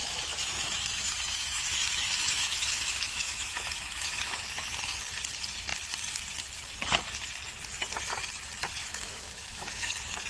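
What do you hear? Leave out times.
Masala-coated fish pieces frying in butter in a pan, browning as they cook: a steady sizzle with scattered small crackles.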